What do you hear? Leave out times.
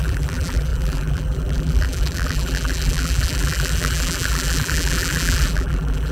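Park fountain's jets spraying and splashing into the pool: a steady hiss of falling water with a low rumble underneath.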